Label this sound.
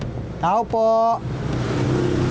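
motor vehicle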